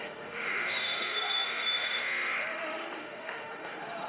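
Electric scoreboard buzzer of a gym wrestling mat, sounding once for about two seconds, with voices of the crowd around it.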